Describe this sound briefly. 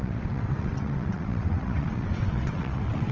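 Steady low rumble of wind on the microphone over water moving around a small boat.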